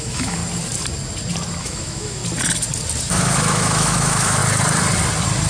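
Young macaque screaming: a loud, noisy cry that starts suddenly about two and a half seconds in and keeps going.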